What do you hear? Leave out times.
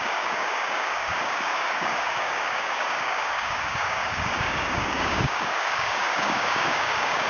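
Fast-flowing creek water rushing over rocks and riffles: a steady, even rushing hiss, with occasional short low rumbles on the microphone.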